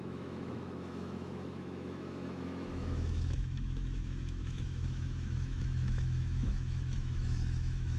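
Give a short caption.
Kubota B2601 compact tractor's three-cylinder diesel engine running steadily while the front loader works soil.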